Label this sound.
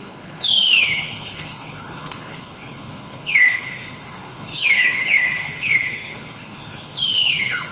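bird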